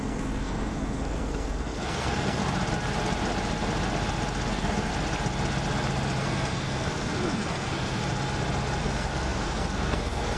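Steady drone of a Zeppelin NT airship's piston engines and propellers in flight, heard inside the passenger cabin, with a low hum under a wide rushing noise. The noise grows a little brighter about one and a half seconds in.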